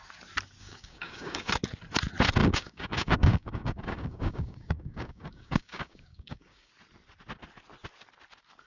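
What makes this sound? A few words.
footsteps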